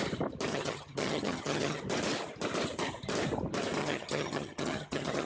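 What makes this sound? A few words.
firework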